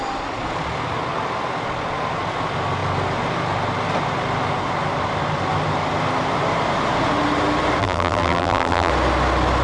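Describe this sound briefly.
JR Shikoku 2000 series diesel multiple unit pulling out of the platform.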